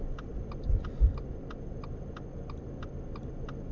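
Light, evenly paced ticking, about three ticks a second, over a low steady hum inside a car cabin.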